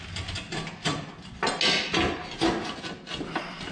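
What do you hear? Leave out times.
Pliers and hand tools on a rusty forklift throttle linkage: scattered metallic clicks, taps and scrapes as the pin is worked out of the linkage joint.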